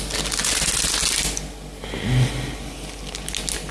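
Plastic seasoning sachet of instant noodles crinkling and tearing open, a rapid crackle lasting about a second, followed by a few faint rustles and clicks.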